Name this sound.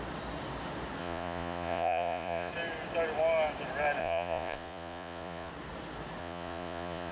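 train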